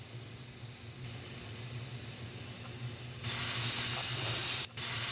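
Airbrush spraying acetone and air through its nozzle to flush out dried acrylic paint. A steady hiss grows louder in steps, then near the end cuts out and restarts a few times.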